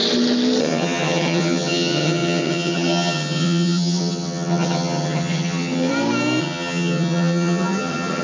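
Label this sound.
car engine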